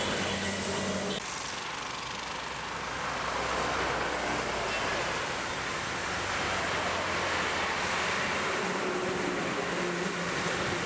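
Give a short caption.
Highway traffic going by: heavy trucks, a fuel tanker, cars and motorcycles passing one after another with engine and tyre noise that swells and fades with each pass.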